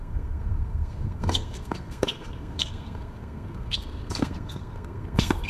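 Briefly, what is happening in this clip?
Tennis rally on a hard court.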